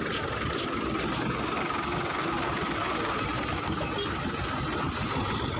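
An engine idling steadily and loudly, with a constant steady hum.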